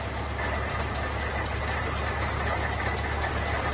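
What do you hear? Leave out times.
Veneer-making machinery running steadily: a rotary veneer peeling lathe and its drive motor make a constant low drone with mechanical clatter on top.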